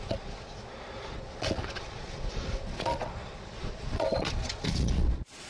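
Split firewood pieces knocking against each other as they are picked up into an armload: sharp wooden clacks about a second apart, then a quick clatter of several pieces near the end.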